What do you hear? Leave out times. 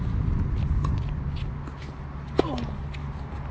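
Tennis rally: racket strings striking the ball.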